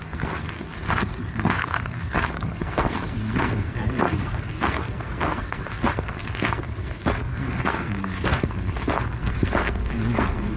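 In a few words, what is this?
footsteps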